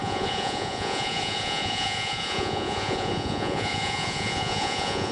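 InterCity 125 HST led by a Class 43 diesel power car, its engine running as it approaches slowly round a curve. Steady high-pitched tones of wheel squeal ride over the rumble.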